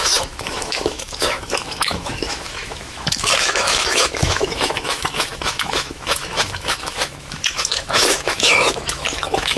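Close-up eating sounds of spicy braised sheep head: chewing, biting and wet smacking, mixed with the squelch of fingers pulling the sauce-soaked meat apart. Louder bursts come about three and a half seconds in and again about seven and a half seconds in.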